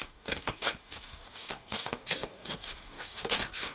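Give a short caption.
A deck of tarot cards shuffled overhand by hand.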